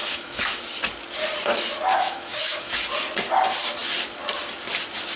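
Hands kneading a soft dough on a floured granite countertop: repeated rubbing, swishing strokes of palms on the dough and stone, with a few sharp taps.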